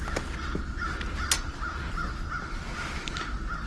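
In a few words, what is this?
crow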